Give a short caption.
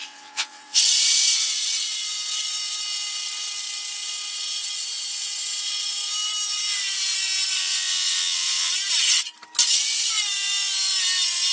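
Scattered clicks and knocks of handling at the saw.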